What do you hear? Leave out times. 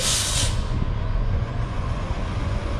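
Steady low rumble of street traffic.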